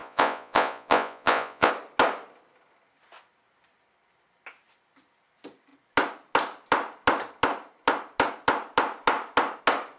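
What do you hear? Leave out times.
Orange plastic mallet hammer-forming the edge of an 0.025 aluminium wing rib clamped in a form block.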